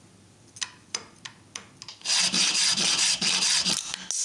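A few light clicks, then from about halfway in roughly nine quick back-and-forth rasping strokes (about five a second) of a hand tool worked on the cast-aluminium cylinder head plate clamped in a bench vise.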